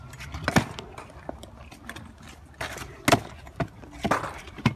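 Freestyle scooters on a concrete skatepark: several sharp clacks and knocks of decks and wheels hitting concrete, the loudest about three seconds in, over a low rumble.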